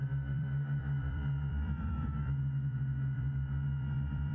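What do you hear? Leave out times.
Quadcopter's electric motors and propellers running in flight, heard from the camera mounted on the craft: a loud, steady whine over a low hum.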